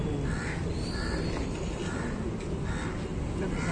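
A bird calling repeatedly in a series of short calls over steady background noise.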